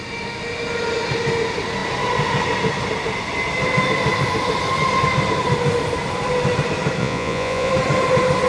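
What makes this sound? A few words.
electric train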